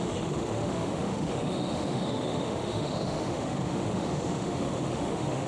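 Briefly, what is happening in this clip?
Woodland birdsong: several small birds chirping and trilling in short, scattered phrases over a steady low rush of background noise.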